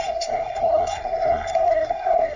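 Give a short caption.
Convoy vehicle siren sounding a fast repeating yelp: each sweep rises.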